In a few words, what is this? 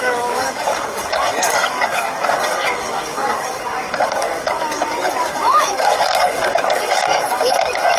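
voices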